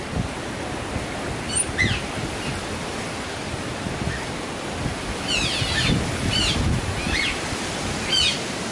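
Otters chirping, restless just before feeding: short, high squeaks sliding downward, a couple about one and a half seconds in and a quick run of them from about five and a half to eight and a half seconds in, over a steady rushing background noise.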